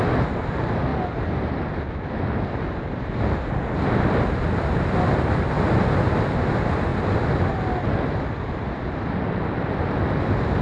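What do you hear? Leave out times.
Electric ducted fan of a Habu 50mm RC jet, heard from an onboard camera over heavy wind rush.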